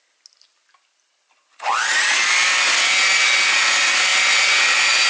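Electric hand mixer switched on about one and a half seconds in, its motor whine rising quickly and then running steady as the beaters blend ube paste and cream.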